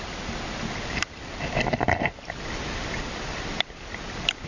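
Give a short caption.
Shallow river water rushing around a camera held just below the surface, with scattered sharp clicks and knocks.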